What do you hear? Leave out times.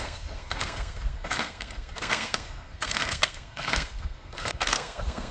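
Dry sticks and branches knocking and snapping as they are dropped and gathered into a pile, in many short sharp cracks.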